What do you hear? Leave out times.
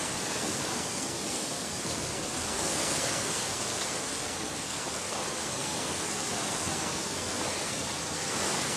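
Ocean surf breaking on a shallow reef.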